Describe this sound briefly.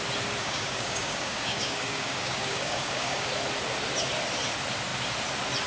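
Steady rushing of running water.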